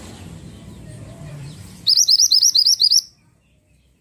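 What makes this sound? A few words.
minivet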